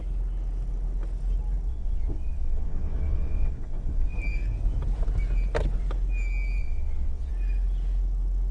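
4x4 vehicle driving, heard as a steady low rumble, with a few short high-pitched squeaks and a single sharp knock about five and a half seconds in.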